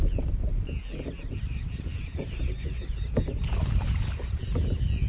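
Wind rumbling on the microphone, with splashes as a hooked largemouth bass thrashes at the surface, and a fast string of short high chirps from about half a second in.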